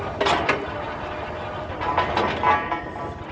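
Metal clanking at a truck-mounted borewell drilling rig as steel drill pipe and tools are handled: sharp knocks at the start and about half a second in, then a ringing metallic tone from about two seconds in, over a low steady rumble.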